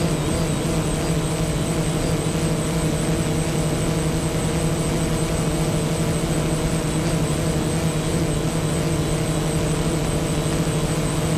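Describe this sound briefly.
DJI Phantom quadcopter's electric motors and propellers running in flight, a loud, steady hum with its pitch wavering slightly, heard up close from the GoPro mounted on the drone.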